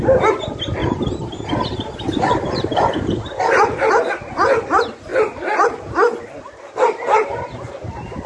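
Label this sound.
dog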